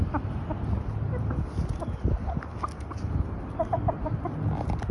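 Hens clucking softly in short, scattered notes while feeding, with light taps of beaks pecking grain off the dirt and a low rumble underneath.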